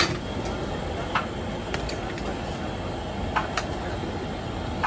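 Metal cooking tongs clicking and clinking against the pans about six times as breads are turned over gas burners, over a steady low rushing roar.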